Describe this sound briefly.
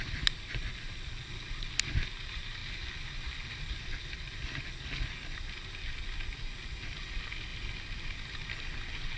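Hope Pro 4 rear hub buzzing steadily with its high freehub ratchet sound as the bike rolls, over tyre rumble on a packed-dirt path and wind on the microphone.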